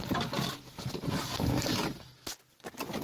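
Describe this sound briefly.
Irregular rustling and clicking from the handheld camera being moved about.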